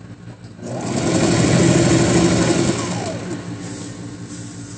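White Singer electric sewing machine stitching at a fast, even rate for about two seconds, starting about a second in, then the motor winding down with a falling whine.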